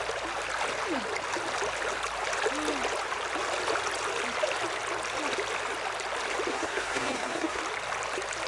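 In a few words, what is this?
stream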